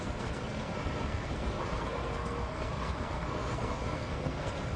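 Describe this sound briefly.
Bus engine and road noise heard from on board a moving double-decker bus: a steady rumble with faint steady tones.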